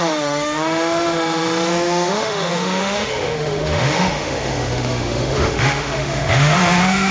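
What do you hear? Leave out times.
Gasoline chainsaw cutting into a log, its engine pitch sagging under load in the cut and rising sharply each time it frees up, over and over.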